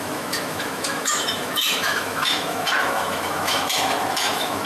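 A dozen or so light, irregular metallic clicks and taps as a new plunger tube is fitted and twisted into the brass body of a high-pressure CO2 solenoid valve by hand.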